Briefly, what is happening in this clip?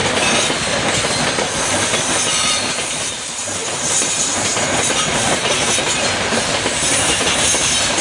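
Freight train of open gondola wagons rolling past close by: steady clatter and rumble of steel wheels on the rails.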